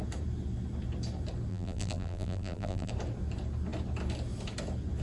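Phillips screwdriver being turned by hand, driving a screw into a pinball machine's backbox: small irregular clicks and ticks as the bit works in the screw head, over a low steady hum.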